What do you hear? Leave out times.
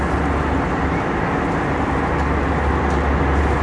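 Steady jet airliner cabin noise in cruise: a constant low rumble of engine and airflow heard from a window seat beside the engine.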